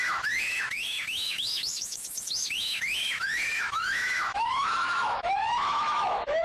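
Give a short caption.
A shrill squealing cry repeated over and over, each cry rising and falling in pitch.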